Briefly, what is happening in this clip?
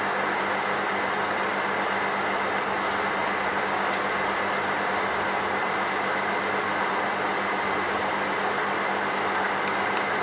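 Aquarium air pump and sponge filter running: a steady rushing hiss of air and bubbles with a low, even hum.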